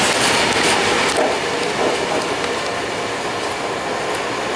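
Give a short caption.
Freight train of VTG box wagons rolling past at close range, wheels clattering on the rails.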